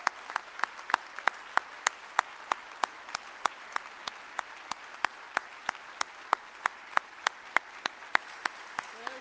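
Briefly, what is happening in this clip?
Audience applauding.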